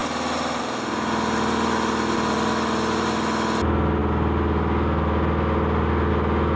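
Upright electric air compressor with a cast-iron pump, 5 HP and 170 PSI rated, running steadily as it fills its tank. About four seconds in the sound turns duller, with a stronger low hum.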